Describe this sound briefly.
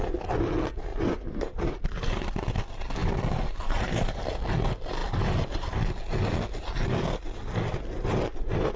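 Freezer frost ice being bitten and chewed close to a clip-on microphone: a dense, unbroken run of crisp crunches and crackles.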